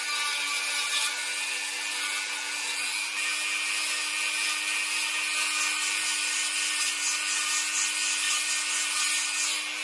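High-speed rotary tool with a sanding drum running with a steady whine while sanding a cast iron stove leg. It cuts off abruptly near the end.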